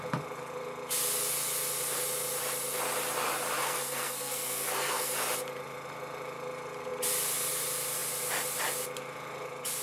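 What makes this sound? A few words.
airbrush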